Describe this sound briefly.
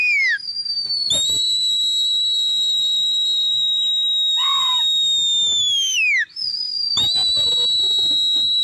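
Long high whistles blown to drive a flock of pigeons circling overhead.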